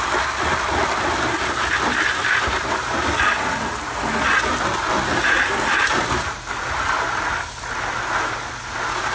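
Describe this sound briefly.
Garden hose spray nozzle on its jet setting, a steady stream of water spraying and splashing against the aluminum side of a trailer, rinsing off cleaner and grime; the spray briefly falters a few times.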